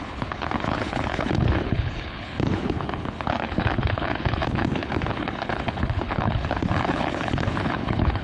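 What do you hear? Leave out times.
Aerial fireworks display.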